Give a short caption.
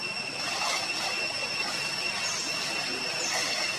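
A steady high-pitched drone over a constant hiss.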